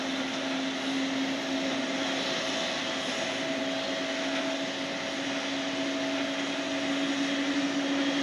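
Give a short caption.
Pratt & Whitney PW4000-series turbofan on a Boeing 777 starting up. It makes a slightly hard mid-range growl that rises slowly and steadily in pitch as the engine's revs climb.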